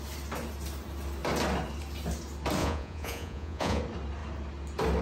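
A young monkey biting and chewing a piece of fruit: short wet, crunchy bites and chews about once a second, over a low steady hum.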